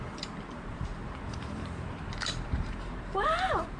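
A small cosmetic box and jar being opened by hand: light handling clicks, then one sharp click about two and a half seconds in. A short wordless vocal sound follows near the end.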